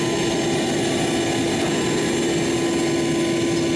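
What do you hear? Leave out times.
Shop vacuum running steadily with a strong motor hum and a high whine, sucking dirt and nesting debris out of the base of an AC condenser unit.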